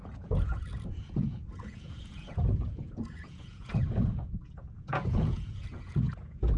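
Water lapping and slapping against the hull of a small open boat, with wind on the microphone: an irregular run of low thumps, about one a second.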